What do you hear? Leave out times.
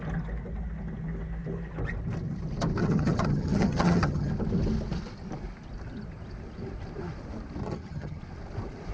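Wind on the microphone and water around an aluminium jon boat.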